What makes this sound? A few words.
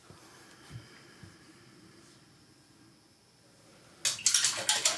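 paintbrush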